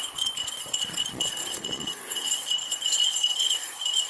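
Small bells on beagles' collars jingling continuously as the dogs work through the grass, a steady high shimmer.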